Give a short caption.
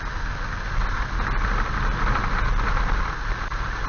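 Car driving slowly along a gravel road, heard from inside the cabin: steady engine and tyre rumble with gravel road noise, and a few faint ticks.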